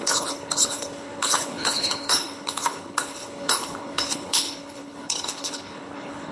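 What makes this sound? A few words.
cutlery and dishes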